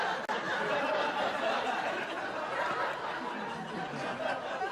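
Sitcom studio audience laughing, the laughter slowly dying down.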